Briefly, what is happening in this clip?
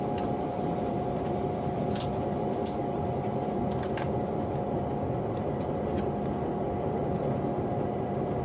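DQ class diesel locomotive running under way, a steady drone with a held whining tone and scattered sharp clicks.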